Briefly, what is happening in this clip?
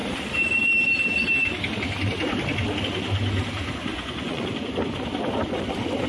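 Steady rumbling traffic noise with a few short high-pitched squeals.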